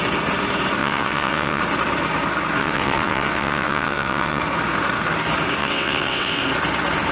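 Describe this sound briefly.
Metal lathe running, turning a metal blank for a bicycle headset crown race, a steady machine sound with several steady tones.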